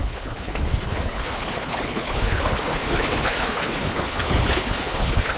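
Waves washing and breaking over jetty rocks, with wind buffeting the microphone.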